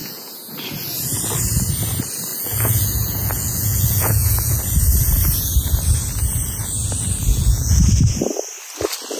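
Steady high-pitched buzzing of night insects, with a low rumble of wind on the microphone that drops out for the last couple of seconds, and a few faint steps or knocks.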